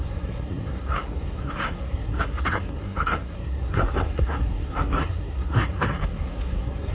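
A small paintbrush dabbing acrylic paint onto a canvas: about a dozen faint short strokes, which stop about two-thirds of the way through.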